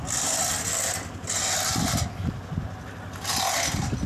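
Footsteps crunching on loose gravel and dirt, one gritty scrape about every second and a half, with a few dull knocks near the end.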